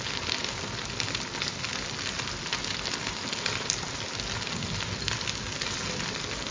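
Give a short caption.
Chicken in a thick white sauce sizzling steadily in a frying pan over a gas flame, with a constant stream of fine crackles.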